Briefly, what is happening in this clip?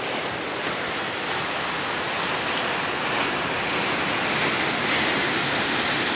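Atlantic surf breaking and washing over a rocky shore, a continuous rushing of waves.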